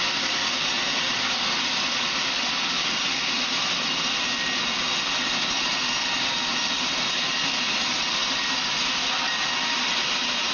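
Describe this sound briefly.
Band sawmill running with its blade cutting lengthwise through a large mahogany log: a steady hiss of the cut over the machine's drone.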